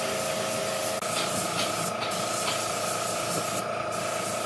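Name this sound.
power tool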